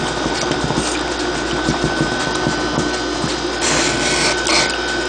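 Felt-tip marker drawn across paper in slow strokes, a dry rubbing scratch that is brightest about three and a half seconds in, over a steady hiss with a thin high hum.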